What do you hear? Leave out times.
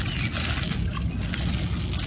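Thin plastic bag crinkling, with faint scattered clicks and rustles as food is packed into it, over a steady low rumble.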